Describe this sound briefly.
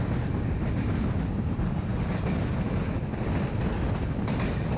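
Shatabdi Express train running at speed on the rails, heard from on board.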